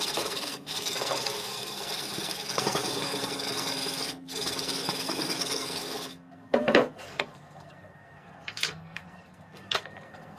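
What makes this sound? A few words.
hand tool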